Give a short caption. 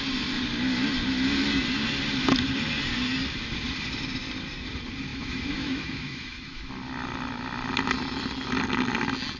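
Motocross bike engine heard from the rider's seat, under hard throttle.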